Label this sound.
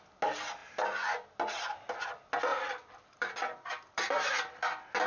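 utensil scraping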